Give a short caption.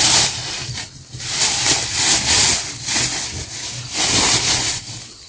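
Thin plastic bag crinkling and rustling in irregular bursts as flatbread is pulled out of it.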